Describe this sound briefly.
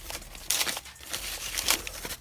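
Nylon drawstring bag rustling and crinkling as hands pull its cord loose and open it, in irregular handling noises with a few sharper clicks.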